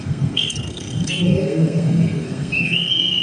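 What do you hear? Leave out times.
Street traffic.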